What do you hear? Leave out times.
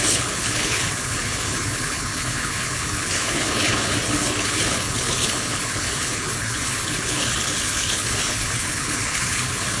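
Tap water running into a sink full of soapy foam while a soapy sponge is squeezed and rinsed under the stream: steady water noise with a few soft squelches.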